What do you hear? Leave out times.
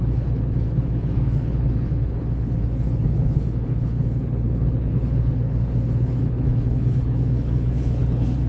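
Car engine and road noise heard from inside the cabin while driving, a steady low rumble.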